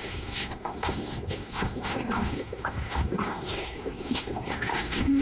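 Fingers mixing and crumbling khoya with chopped almonds and spice powder on a steel plate: an irregular soft scratching and rubbing, with fingers scraping the metal.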